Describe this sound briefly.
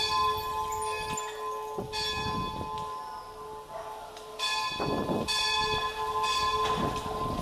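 Church bells ringing, struck again and again, with a steady hum left sounding between strikes.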